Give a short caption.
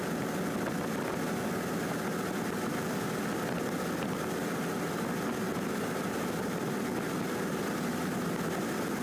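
Cessna 150's four-cylinder Continental O-200 engine and propeller running steadily in flight, heard inside the small cabin as an even drone with rushing air noise.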